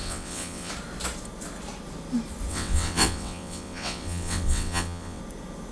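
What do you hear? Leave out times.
Kitchen knife slicing hot dogs thinly on a plastic cutting board: soft rubbing strokes of the blade through the meat, with a few sharp, irregular taps of the blade on the board.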